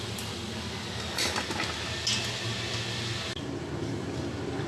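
A few short clicks and soft knocks as wet pieces of cut wild eggplant are handled in a steel bowl and set down on a plate. The sharpest knock comes about one and a half seconds in.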